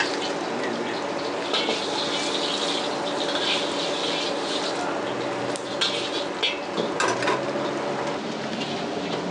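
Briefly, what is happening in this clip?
Steel spatula scraping and clanking against a wok while noodles are stir-fried and sizzle over a charcoal fire.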